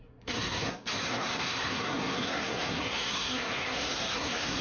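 Teddy bear stuffing machine blowing stuffing through its nozzle into a bear: a loud, steady rush of air that starts about half a second in, breaks off for an instant about a second in, then runs on.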